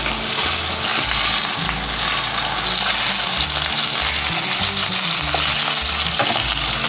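Rib eye steak sizzling as it pan-sears in hot oil and melted butter with garlic, turned and basted with metal tongs in a nonstick frying pan.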